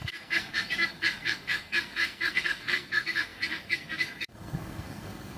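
A bird calling in a fast run of repeated honks, about four or five a second; it cuts off abruptly about four and a half seconds in, leaving steady wind noise on the microphone.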